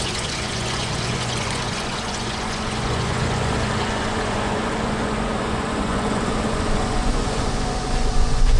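Steady rushing of running water, with a faint low hum underneath; it grows louder and more uneven in the last two seconds.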